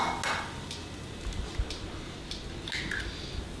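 Light clicks and knocks of ceramic bowls being handled as an egg is cracked into a small bowl. Two sharper knocks come about a third of a second apart right at the start, followed by a few faint taps.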